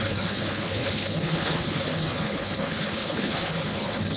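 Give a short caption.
Shower water running steadily onto a tiled shower floor and a wet dog being bathed, a constant hiss with a steady low hum underneath.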